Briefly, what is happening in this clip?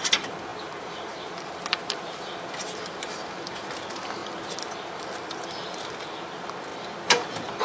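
Scattered metal clinks and clicks of a socket and extension knocking against the rear brake caliper bracket as it is fitted to the 17 mm bracket bolts, with a few short rattles.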